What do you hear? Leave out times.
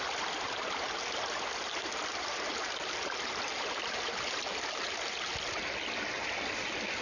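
Shallow river burbling steadily over stones and riffles.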